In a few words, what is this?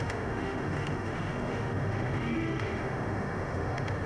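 background noise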